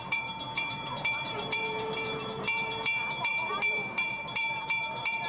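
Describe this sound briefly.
Temple bells ringing continuously in a fast, even beat during an aarti.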